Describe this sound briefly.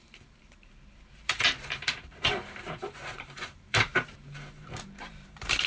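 A tarot deck being shuffled by hand. Scattered rustles and slaps of card stock come first.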